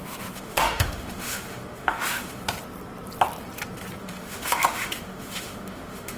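Kitchen knife cutting raw chicken breast into small pieces on a thick round wooden chopping board, the blade knocking on the wood about six times at uneven intervals.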